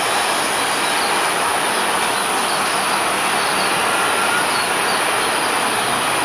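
Steady outdoor background hiss with a few faint, short chirps over it.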